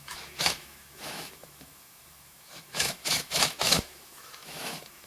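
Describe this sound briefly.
Irregular clicks, knocks and scrapes, some in quick clusters, as objects are handled on top of a metal barrel stove, over a faint steady low hum.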